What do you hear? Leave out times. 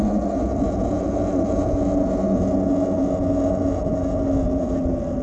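E-Ride Pro SS electric dirt bike's motor and drivetrain whining steadily while cruising, the whine sinking slowly in pitch, over a low rumble of wind and road noise.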